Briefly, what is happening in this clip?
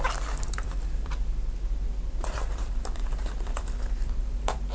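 Close mouth sounds of a person chewing McDonald's french fries: clusters of soft wet clicks and smacks coming in several bursts, over a steady low hum.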